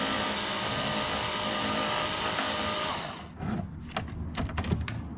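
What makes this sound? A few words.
belt grinder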